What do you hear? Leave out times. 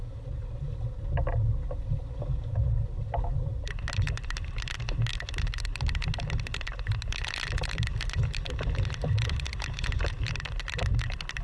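Low rumble of wind on the microphone aboard a small boat rocking at sea, with water lapping the hull and scattered knocks from handling fish and gear.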